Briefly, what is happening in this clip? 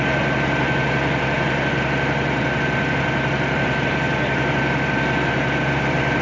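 Small engine of a hydraulic rescue-tool power unit running steadily, supplying pressure through the hoses to the spreader.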